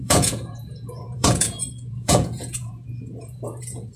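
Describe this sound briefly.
Large knife chopping pieces of grouper on a wooden chopping block.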